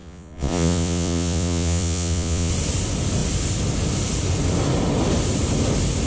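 Hot-air balloon's propane burner firing: a loud, steady roar that cuts in sharply with a click about half a second in and holds unchanged.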